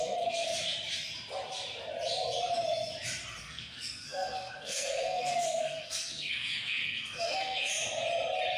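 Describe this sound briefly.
Budgerigar chicks chirping constantly in the nest box, a dense chatter of high calls.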